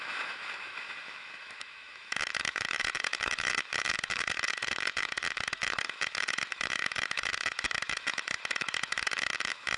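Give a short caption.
Ground firework fountain spraying sparks.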